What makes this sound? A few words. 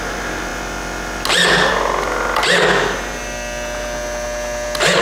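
servo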